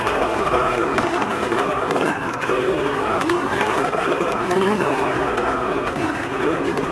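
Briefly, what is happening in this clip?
Dirt bike engine running under load, its revs rising and falling continuously with the throttle, with a few sharp knocks from the bike over rough ground.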